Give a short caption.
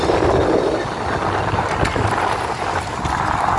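Pushchair wheels rattling over cobblestones, a steady rough noise broken by scattered sharp clicks.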